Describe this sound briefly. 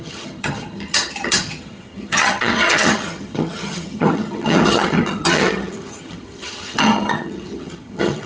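A silicone spatula stirring eggs in a frying pan on a gas burner: irregular scraping, with knocks and clatters of the spatula and pan.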